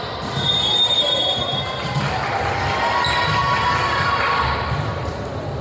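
Indoor volleyball game sounds in a gym: ball thuds and short high squeaks of shoes on the court floor, under crowd voices that swell in the middle and fade near the end.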